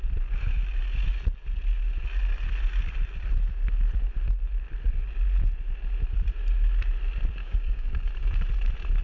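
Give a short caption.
Strong wind buffeting on the microphone, a heavy low rumble, over the continuous rolling and scraping of a drift trike's hard plastic rear wheels sliding on asphalt during a fast downhill run.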